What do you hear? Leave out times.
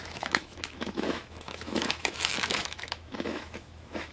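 Kettle-cooked potato chips being bitten and chewed close to the microphone.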